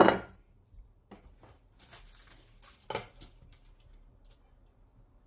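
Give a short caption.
Metal spoon and fork clinking and scraping against an aluminium cooking pot, with scattered light knocks.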